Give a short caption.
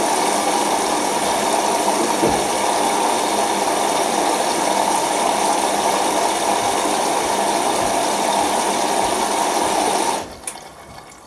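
Hoover Optima OPH714D washing machine in its load-sensing phase: a brief motor whine as the drum turns.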